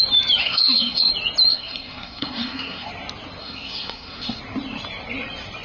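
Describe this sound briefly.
Small birds chirping in quick runs of short high notes, in two spells with a quieter lull between.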